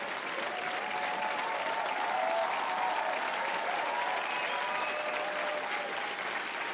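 Audience applause with a few cheering voices mixed in, steady throughout.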